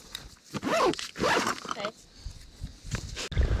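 A backpack zip being pulled open, with rustling as the bag is handled. A faint voice comes in about a second in, and there is a low thump near the end.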